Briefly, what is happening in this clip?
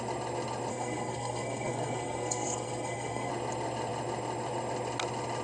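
Room tone.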